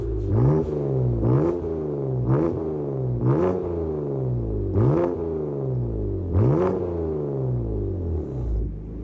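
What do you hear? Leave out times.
BMW M4's S55 twin-turbo inline-six idling through VRSF catless downpipes and an RPI GT resonated catback exhaust.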